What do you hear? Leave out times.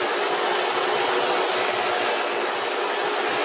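A power tool running steadily without a break as it cuts through a wooden skateboard deck.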